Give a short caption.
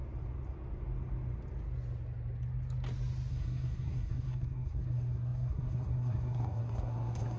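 Road noise inside a moving car: a steady low drone of engine and tyres on a snow-covered road.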